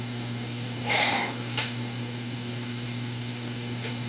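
Steady electrical hum and hiss from the sound system, with a brief squeak about a second in, a sharp click just after, and a faint click near the end.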